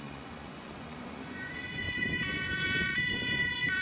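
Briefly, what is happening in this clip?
Two-tone German police siren (Martinshorn) on Bundespolizei vans, stepping back and forth between a high and a low tone.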